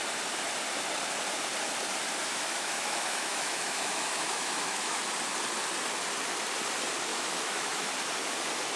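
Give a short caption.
Storm runoff rushing down a flooded forest hiking trail and tumbling over rocks in small cascades: a steady, unbroken rush of water.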